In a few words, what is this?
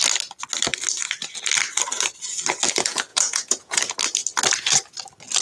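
card pack wrapper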